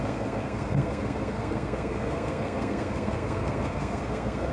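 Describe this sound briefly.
Steady, even rushing background noise.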